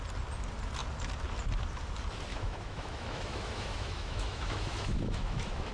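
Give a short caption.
Wind buffeting the microphone in a steady low rumble over an even outdoor hiss, while a wet tent rain fly is pulled off and handled, with scattered small knocks and rustles.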